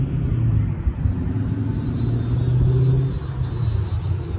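Engine running with a low, steady rumble.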